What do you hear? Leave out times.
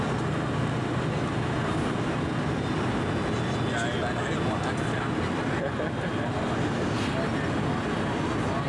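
Steady cabin noise inside a Boeing 747-400 airliner descending on approach: a continuous low rumble of engines and rushing air.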